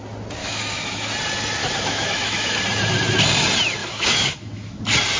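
DeWalt 20V cordless drill with a countersink bit boring a pilot hole through a 2x4 wooden trim board. It runs steadily for about three and a half seconds, gives a short burst, stops briefly, then runs again near the end.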